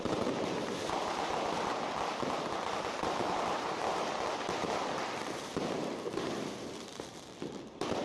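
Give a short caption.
Firecrackers and fireworks going off in a dense, continuous rattle of bangs.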